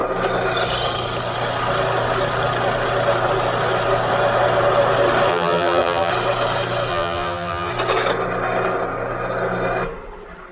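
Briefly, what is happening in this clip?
Powermatic drill press with a Reeves variable-speed drive running at its lowest speed while a 1/2-inch twist drill cuts straight through 1/4-inch steel without a pilot hole: a steady motor hum with a rasping cutting noise on top.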